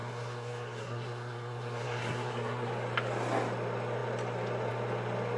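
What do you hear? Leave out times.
Sunnen honing machine running steadily with a low motor hum, its honing oil flowing and no cylinder on the mandrel. A couple of light metal ticks come from the part and the bore gauge being handled.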